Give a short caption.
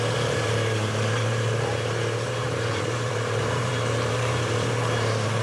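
Built Cummins inline-six diesel in a Dodge Ram mud truck on eight tractor tires, running hard at steady high revs while the tires churn through deep mud and water. The engine note stays loud and even, with no clear rise or fall.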